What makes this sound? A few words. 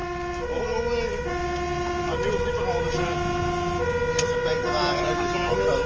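siren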